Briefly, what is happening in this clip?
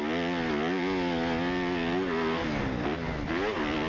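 Yamaha YZ250F's four-stroke single-cylinder engine under hard riding, heard from on the bike: its pitch climbs and drops again and again as the throttle is opened and closed through the track's straights and turns.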